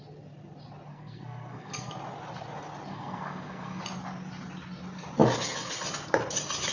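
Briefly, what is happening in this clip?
Metal spoon stirring flour and hot water into a tangzhong paste in a ceramic bowl, scraping and clinking against the bowl.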